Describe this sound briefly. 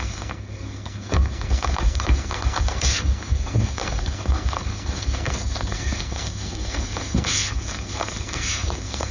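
A cloth wiped by hand over a laptop lid: irregular rubbing and scuffing with occasional light knocks and clicks.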